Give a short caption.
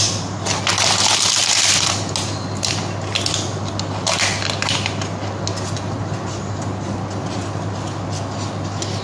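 Baking parchment crinkling and rustling as it is worked loose from around a quiche in a ceramic dish.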